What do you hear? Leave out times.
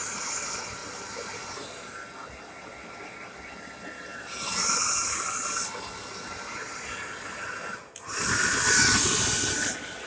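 Tresemme Salon Smooth hair dryer running, a steady rush of air with a thin motor whine.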